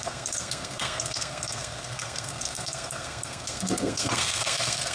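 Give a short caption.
French toast frying in butter and oil in a pan.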